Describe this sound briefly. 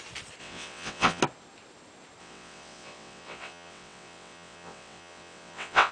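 Scattered short knocks and clicks of tools and metal parts being handled at a workbench.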